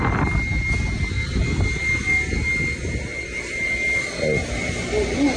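A machine running steadily, a low drone under a constant high-pitched whine, with brief voices near the start and the end.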